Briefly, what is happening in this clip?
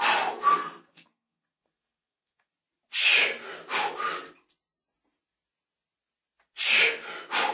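A lifter's sharp, forceful breaths during a heavy barbell bench press (12 reps at 128 kg), one hissing burst with each rep.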